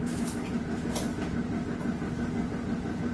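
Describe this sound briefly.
Steady low mechanical hum of the meeting room's background noise, with a few faint rustles and clicks.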